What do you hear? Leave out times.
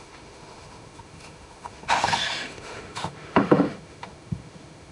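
Fingers working coarse granular bonsai substrate around a tree's roots in a small ceramic pot, giving a few short gritty rustles and scrapes.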